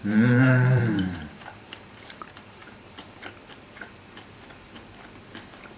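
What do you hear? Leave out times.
Chopsticks clicking lightly against a dish while a man eats and chews, with scattered small ticks.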